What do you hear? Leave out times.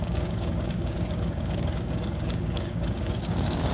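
A car engine running with a steady low rumble.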